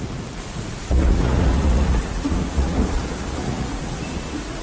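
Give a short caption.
Steady rain fading in.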